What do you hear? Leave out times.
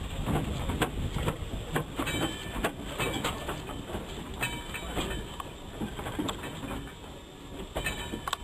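Saddle-tank steam locomotive and goods brake van rolling slowly past close by, wheels clanking and clicking over the rail joints, with a few brief high metallic squeals.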